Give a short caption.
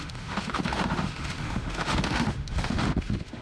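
Plastic Sega Genesis game cases clacking and knocking against each other as they are flipped through and pulled from a plastic bin, in a run of irregular clicks.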